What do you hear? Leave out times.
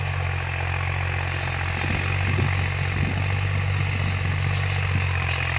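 Tractor engine running steadily under load as it pulls and drives a 10-foot Sonalika rotavator tilling a stubble field, a constant low drone with a grinding, noisy wash above it.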